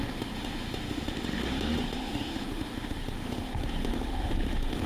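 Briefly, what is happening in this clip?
Off-road motorcycle engine running, its pitch rising and falling with the throttle, with many sharp clattering ticks over it. It grows louder.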